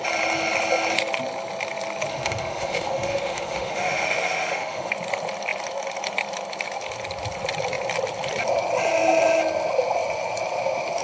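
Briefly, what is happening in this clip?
Scuba diver's regulator breathing, heard underwater.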